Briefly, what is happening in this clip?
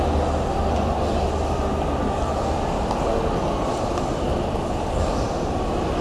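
Steady background noise of a large indoor shopping mall: a constant low hum under a faint wash of distant, indistinct voices.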